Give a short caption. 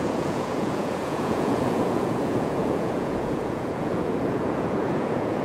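Small waves breaking and washing up a sandy beach: a steady, continuous surf.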